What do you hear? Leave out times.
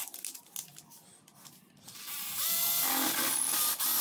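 Cordless drill running under load, boring down through the holes of a metal plate into the plywood beneath.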